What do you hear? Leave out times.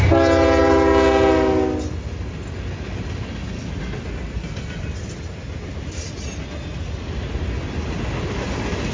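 CSX diesel freight locomotive sounding its multi-note air horn.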